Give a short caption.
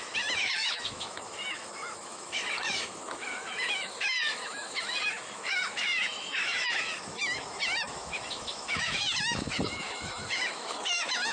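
A large flock of gulls overhead, calling without pause: many overlapping squawks and cries.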